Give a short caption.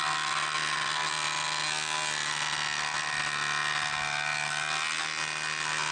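Dremel rotary tool running at high speed with a sanding drum, grinding down cured Flex-Tec HV epoxy filler on a wooden window sash.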